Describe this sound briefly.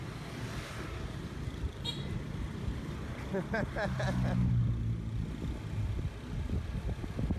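Motor scooters running along a road, recorded from a moving scooter: a steady engine and wind rumble.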